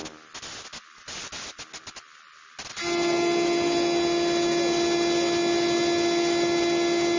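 Short hissing bursts from a paint spray gun in use, then a workshop air compressor cuts in with a steady buzzing hum for about five seconds and stops.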